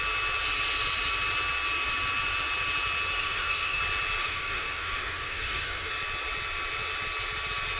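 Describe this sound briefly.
Dremel rotary tool running at high speed with a steady high whine, grinding back the door edge of a 1/43 scale model car body.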